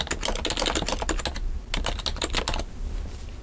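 Computer keyboard typing: a quick run of keystrokes for about a second and a half, a brief pause, then a second short run that stops about two and a half seconds in.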